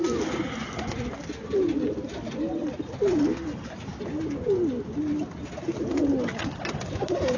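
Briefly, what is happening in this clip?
A flock of domestic pigeons cooing, many low coos overlapping without pause, with occasional sharp clicks among them.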